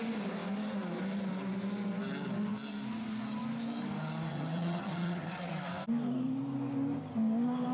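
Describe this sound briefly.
Several autocross touring-car engines revving hard at once, their pitch rising and falling with throttle and gear changes as the cars race over loose dirt.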